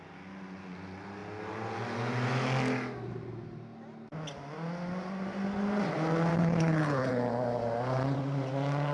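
Rally car engine at high revs, accelerating hard through the gears: its pitch climbs, then drops back at each gear change. The sound breaks off sharply about halfway, then another run of the same climbing and dropping engine note follows.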